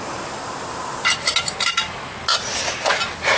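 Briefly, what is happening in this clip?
Handling noises from metal exhaust tips.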